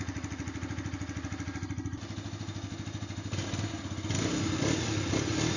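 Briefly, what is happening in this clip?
Bajaj Pulsar RS 200 BS6's single-cylinder engine, just started and still cold, idling steadily through its underbelly exhaust.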